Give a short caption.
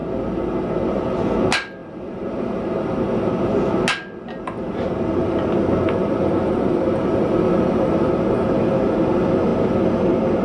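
A hand hammer striking a handled top tool held on a glowing iron block on the anvil.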